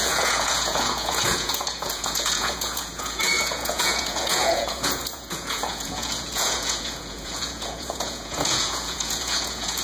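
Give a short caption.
Puppies about six weeks old scrambling and nursing on their mother dog, with newspaper crinkling, paws scuffling and occasional small squeaks.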